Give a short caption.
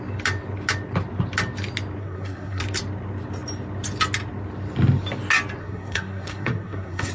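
Scattered small metal clicks and taps of tools and saxophone parts being handled during repair work.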